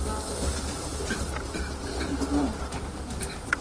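Hall room tone between speakers: a steady low electrical hum with faint, indistinct voices, and a couple of small clicks near the end.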